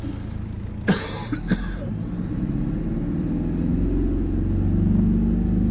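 Mercedes E 220 CDI four-cylinder diesel engine running with a deep drone (Brummen) that grows louder from about two and a half seconds in. It is the vibration the mechanics trace to a torn rear transmission mount. Two short sharp sounds come about a second and a half and one and a half seconds in.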